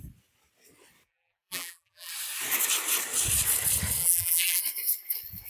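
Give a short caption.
Pressure washer's water jet hissing as it blasts soil off the root ball of a dug-up mai vàng tree.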